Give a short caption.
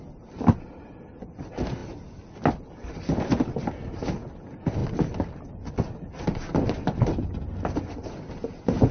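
Hands and forearms striking and sliding against the arms of a homemade, duct-tape-wrapped Wing Chun dummy.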